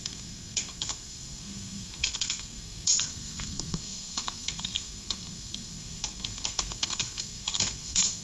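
Computer keyboard being typed on: short runs of sharp key clicks with pauses between them, over a steady low hum.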